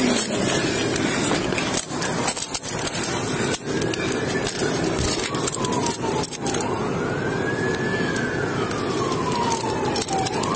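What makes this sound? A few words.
siren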